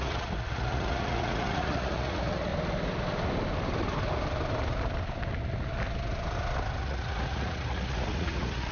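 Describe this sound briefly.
Go-kart engine running hard on track, its pitch climbing and dropping several times as it accelerates and eases off, over a heavy low rumble.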